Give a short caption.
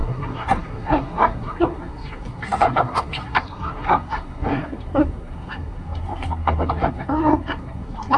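A mixed flock of chickens clucking in short, irregular calls as they feed, with the busiest burst of clucks late on.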